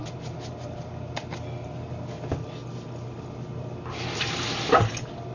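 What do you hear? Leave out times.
Kitchen tap running in short spurts into a stainless steel sink and bowl as raw oysters are rinsed.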